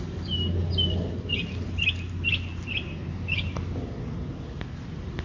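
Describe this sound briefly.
A bird chirping in short, high, repeated notes.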